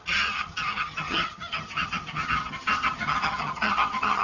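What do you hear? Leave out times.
Greylag geese honking close by, very noisy and persistent.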